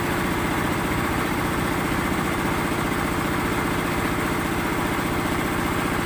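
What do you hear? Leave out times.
Small stationary engine running steadily, powering concrete block-making machinery: a drum mixer and a block press. An even, unchanging drone with a fast low pulse underneath.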